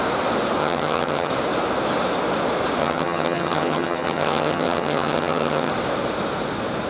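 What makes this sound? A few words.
surf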